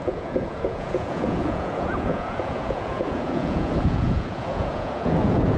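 Small North Sea waves breaking and washing up a sandy beach, with wind buffeting the microphone; a wash swells louder about five seconds in.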